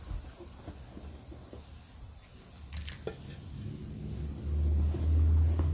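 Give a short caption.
Hand trowel scooping potting soil and tipping it into a clay pot, with faint scrapes and soft soil patter.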